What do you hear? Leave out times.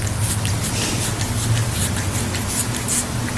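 A cat licking sauce off a person's hand: faint, irregular wet clicks and smacks of its tongue over a low steady hum.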